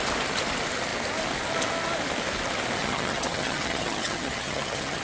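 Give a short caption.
Steady rushing of a muddy floodwater stream running over stones.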